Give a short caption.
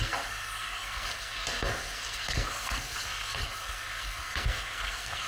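Pork pieces sizzling as they sear in hot oil in a pot, with repeated knocks and scrapes of a wooden spatula against the pot as they are stirred.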